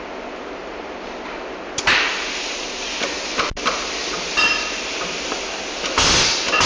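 Pin crimping machine starting up about two seconds in as its control-panel buttons are pressed, then running with a steady mechanical noise, a few short clicks and beeps, and loud bursts near the end.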